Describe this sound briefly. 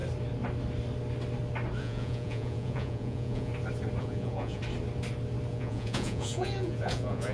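Clothes dryer running with a steady hum.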